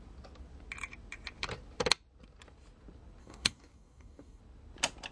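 Handling clicks as cables and plugs are pushed into the RCA jacks of a small amplifier enclosure: a string of separate sharp clicks and knocks, the loudest about one and a half seconds in, near three and a half seconds in and about four and a half seconds in.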